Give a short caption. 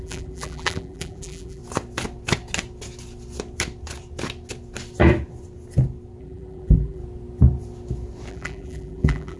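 Tarot cards being shuffled by hand: a quick run of light card slaps and flicks.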